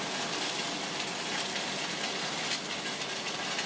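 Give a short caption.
Steady industrial noise of an aggregate processing plant running: a low drone.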